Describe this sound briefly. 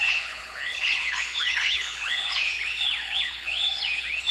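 Several birds calling and chirping together.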